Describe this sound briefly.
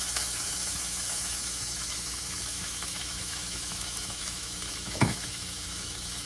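Butter melting and foaming in hot olive oil in a cast iron skillet, a steady frying sizzle.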